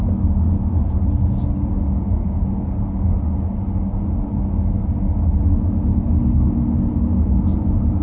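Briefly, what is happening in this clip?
Steady low rumble of a car's tyres and drivetrain heard from inside the cabin while driving in city traffic, with a faint hum.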